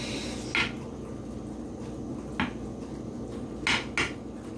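Four sharp clinks of a serving utensil against a plate or pan as food is dished up, two of them close together near the end.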